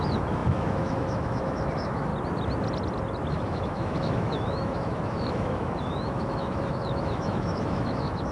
Contención Island Day 50 inner south - Walking to the sounds of Contención Island Day 50 Tuesday February 23rd
The Drive Moor Crescent Great North Road Grandstand Road
Wind
sound is tossed and shredded
by the gusts
the skylarks sings
above the gale
Jackdaws stay low
dogwalkers wrapped against the weather
England, United Kingdom, 23 February 2021, 10:50